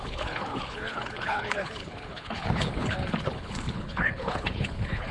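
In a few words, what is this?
people talking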